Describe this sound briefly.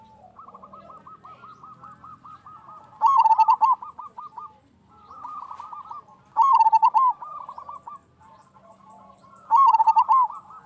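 Zebra dove (perkutut) cooing.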